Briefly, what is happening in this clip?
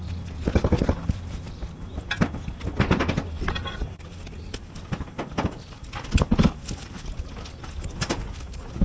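Clusters of quick knocks and scuffs, half a dozen times, from a roofer handling and pressing down a roll of SBS roofing membrane on the roof deck.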